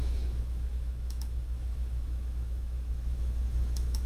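A few short, sharp computer mouse clicks: one at the start, a quick pair about one and a half seconds in, and one at the end, over a steady low hum.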